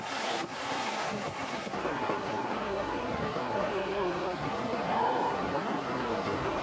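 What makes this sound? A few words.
wind and waves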